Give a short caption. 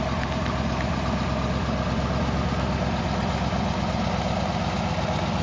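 The Corvette's 1972 LT-1 350 V8 idling steadily through its side exhaust.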